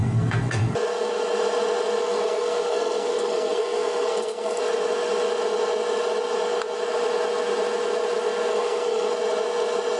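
Powdered trichloroisocyanuric acid pool-chlorine tablets being scraped out of a porcelain mortar and poured off folded paper into a glass flask: a faint rubbing and scraping with a few light clicks. A steady hum sits behind it from about a second in.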